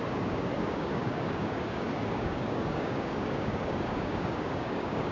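Taughannock Falls, a tall plunge waterfall, pouring into its gorge, with the swollen creek rushing over rocks below: a steady, unbroken rush of falling water.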